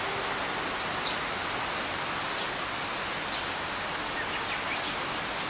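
Steady outdoor background noise, an even hiss with no clear rhythm, with a few faint, short high chirps scattered through it.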